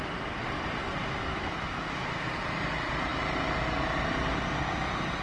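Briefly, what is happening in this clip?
Ducati Scrambler Sixty2's 400 cc air-cooled L-twin engine running steadily on the move, mixed with a continuous rush of wind and road noise.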